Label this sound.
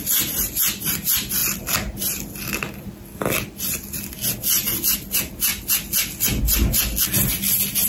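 comb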